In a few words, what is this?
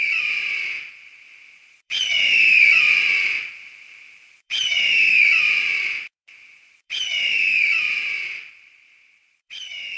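eagle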